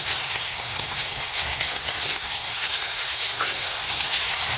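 Sliced onions sizzling in hot coconut oil in a pan, a steady fine crackling hiss.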